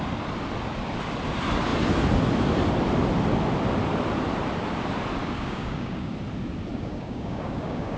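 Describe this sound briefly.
Ocean surf breaking and washing up over wet sand at the water's edge, a steady rush of water that swells and ebbs in slow surges as each wave comes in and draws back.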